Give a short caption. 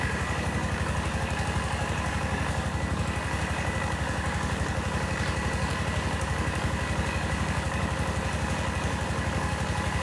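Mobile rice huller running steadily under load, milling grain. Its engine keeps an even, rapid beat under a steady high whine from the milling machinery.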